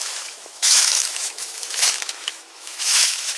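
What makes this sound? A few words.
footsteps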